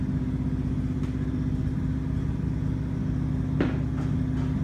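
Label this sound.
machine hum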